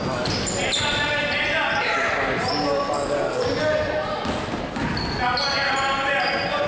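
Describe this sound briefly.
Basketball being dribbled on a hardwood gym floor among the voices of players and spectators, with short high squeaks of sneakers on the court.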